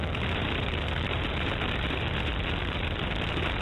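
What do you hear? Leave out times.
Steady roar of wind rushing past an open aircraft door, over the drone of a light plane's engine, loud on the camera's microphone.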